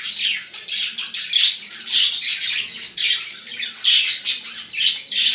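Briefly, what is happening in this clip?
Bengalese finches (society finches) calling in a cage: a dense, continuous stream of short, high chirps from several birds.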